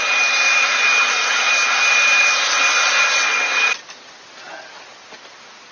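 Handheld cordless blower running for about four seconds, a steady rush of air with a high whine, aimed over a cedar-bark roof; it starts and cuts off suddenly.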